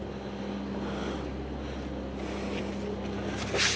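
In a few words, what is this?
scrubbing brush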